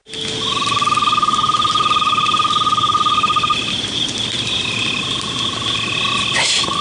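Frogs and insects calling: a long even trill for about three seconds, then weaker, over a steady high buzz and short chirps repeating about once a second. A brief louder noise comes near the end.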